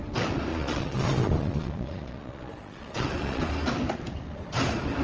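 Heavy sawmill machinery rumbling and clattering in irregular surges of a second or so each, like steel rolling on rails, as a log is handled on the carriage track.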